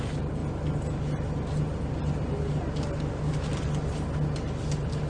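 Scania L94UB single-decker bus's diesel engine running steadily, heard from inside the passenger saloon as a low, even hum with light clicks and rattles over it.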